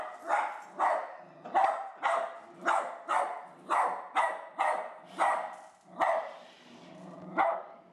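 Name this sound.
dog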